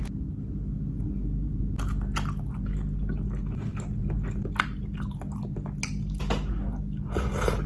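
A person chewing and eating fried noodles and congee, quiet mouth sounds with scattered soft clicks from chopsticks and a plastic spoon, over a steady low room hum.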